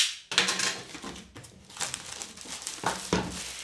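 Clear plastic shrink-wrap being pulled off a cardboard box, crinkling and rustling unevenly, loudest at the start, with a knock near the end.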